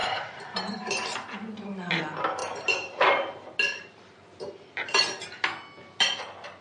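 Metal forks and knives clinking and scraping against porcelain plates as several people eat at a table: irregular sharp clinks, some ringing briefly.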